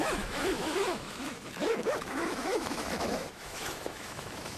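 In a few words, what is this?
zipper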